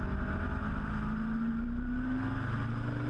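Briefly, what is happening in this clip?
Turbocharged Suzuki Hayabusa four-cylinder engine of a Westfield Megabusa race car, heard from its open cockpit.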